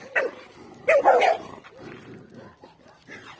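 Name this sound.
dog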